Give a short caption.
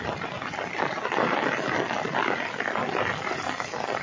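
Heavy rain pouring down on a wet road: a dense, steady hiss that swells and falls in gusts.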